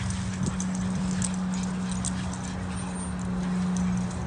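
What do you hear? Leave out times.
A basenji and a small black dog play-growling as they wrestle, a low, nearly continuous grumble that breaks off briefly a couple of times.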